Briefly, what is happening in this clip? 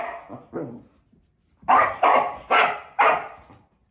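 Nova Scotia duck tolling retriever barking at a treat-filled bottle she is trying to get pellets out of: loud, quick barks in runs of two to four, with short pauses between runs.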